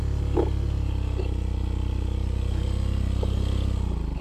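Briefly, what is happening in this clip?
Irbis TTR250 motorcycle engine revved up in gear and held at steady high revs while the bike is stuck in riverbed silt and being pushed.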